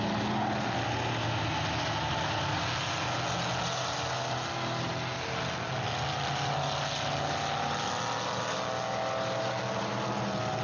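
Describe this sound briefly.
Several stock cars racing around a short paved oval, their engines running hard, with the pitch of several engines rising and falling together as the cars go through the turns and along the straights.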